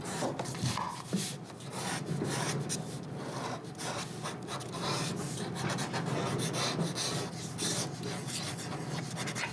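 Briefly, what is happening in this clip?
Pen nib scratching across paper as a figure is drawn in ink: an irregular run of short and longer strokes.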